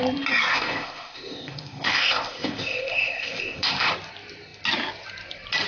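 Metal slotted spoon stirring fish pieces through thick masala in a metal pot, coating the fish. It scrapes at first, then clinks sharply against the pot four times, over a faint sizzle of the masala cooking.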